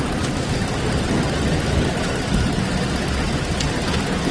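A Ford Explorer's 3.5-litre V6 is idling steadily. The engine is running evenly on its new cylinder 3 ignition coil, with the misfire gone.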